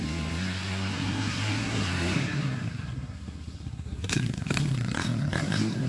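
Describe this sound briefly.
Yamaha Raptor ATV's single-cylinder engine through a Big Gun aftermarket exhaust, revving up and down.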